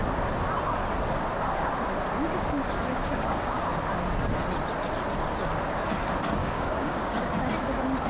Lithuania, Utena, sirens and bells
testing of warning system and church bells sounding at the same time
25 April, 11:59